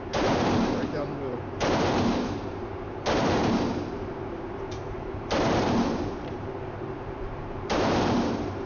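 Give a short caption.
Semi-automatic pistol firing single shots at an indoor range, each report ringing briefly in the enclosed lane. There are ten shots.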